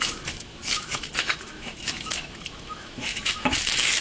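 A kitchen knife scraping the scales off a crucian carp on a wooden chopping block: a quick series of short, scratchy strokes, with a longer, denser scrape about three seconds in.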